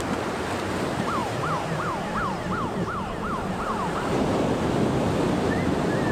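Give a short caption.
Breaking ocean surf as a steady rushing wash.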